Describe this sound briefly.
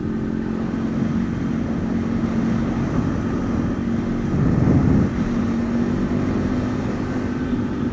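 MRF 140 RC pit bike's 140 cc single-cylinder four-stroke engine running at steady revs under way. It gives a few brief throttle surges.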